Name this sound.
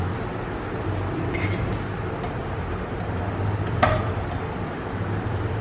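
dishes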